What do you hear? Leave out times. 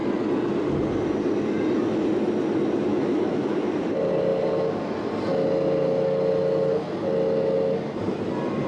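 Air-horn blasts from radio-controlled model trucks' sound modules over a steady din of crowd chatter and running model trucks.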